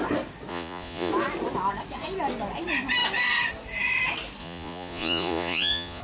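A rooster crowing over background chatter: a drawn-out high call about two and a half seconds in, then short rising-and-falling cries just before the end.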